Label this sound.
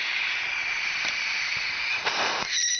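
gas torch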